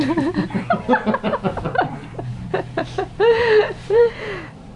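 Laughter: a run of short chuckles rising and falling in pitch, with a higher, drawn-out voice sound about three and a half seconds in. A sharp knock comes near the end.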